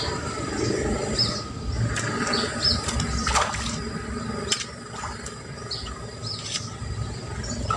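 Small birds chirping again and again over a steady low rushing noise, with a few sharp clicks in between.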